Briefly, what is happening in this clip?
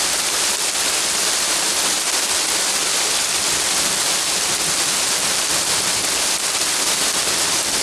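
Steady rain falling on broad plant leaves, an even hiss of many drops.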